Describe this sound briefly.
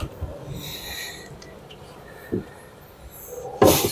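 Scattered knocks and thuds from a timber batten and a sheet of lead being handled and set against a plywood roof cheek.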